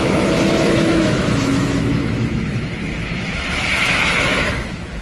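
Emergency vehicles of a procession, a large truck and police cars, driving past on a wet road: engine drone and tyre noise, with a louder tyre hiss about four seconds in as a car goes by, then fading.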